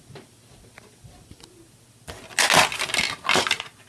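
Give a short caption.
Handling noise off-camera: sharp clicks and crinkling in short clusters.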